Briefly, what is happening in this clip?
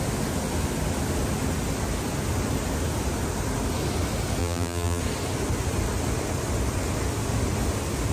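Loud, steady rush of a waterfall heard from right behind the falling water, a dense roar with no letup.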